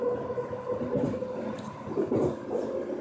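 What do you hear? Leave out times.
Running noise inside a moving SkyTrain car, a driverless linear-induction-motor train, as it travels along the elevated track. A steady hum sits under the rolling rumble.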